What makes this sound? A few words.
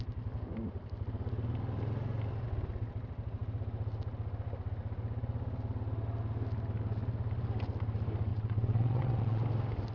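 ATV engine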